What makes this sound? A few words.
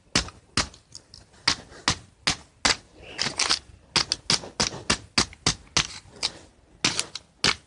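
pen stabbing paper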